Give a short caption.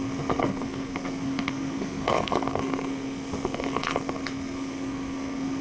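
Handling of a cardboard blind box in shiny wrapping: light crinkles and sharp little clicks as it is picked up and turned over in the fingers.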